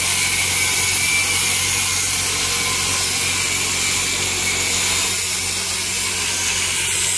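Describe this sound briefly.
Angle grinder with a cutoff wheel cutting through a rusty metal wall bracket, running steadily without a break.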